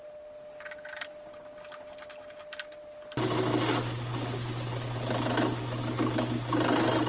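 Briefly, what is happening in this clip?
A few light clicks of the part being handled.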